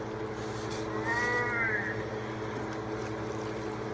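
A steady low mechanical hum under the stirring of a thick, heavy macaroni and cheese mixture with a wooden spoon in a steel stockpot. About a second in, a short rising-and-falling whine sounds for about a second.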